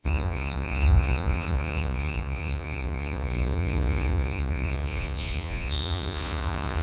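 Crickets chirping in a steady pulse, about three chirps a second, over a low rumble; the chirping cuts off abruptly about five and a half seconds in, leaving a faint hiss and rumble.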